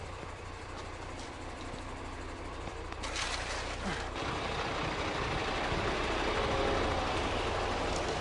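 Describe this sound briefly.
A truck's diesel engine idling steadily, most likely the concrete mixer truck standing by during the pour.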